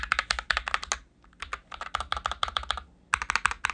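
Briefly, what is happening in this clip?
Typing test on an NK65 entry-level mechanical keyboard fitted with its stock keycaps.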